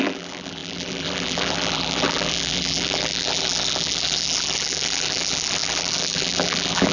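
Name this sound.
faucet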